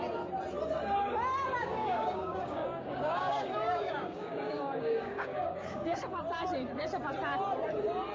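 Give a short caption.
Many people in a church congregation shouting and talking over one another at once, echoing in a large hall: the uproar of a scuffle breaking out among the crowd.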